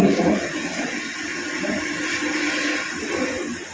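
A man speaking into a microphone, his voice ending about half a second in, then low room noise with faint voice traces.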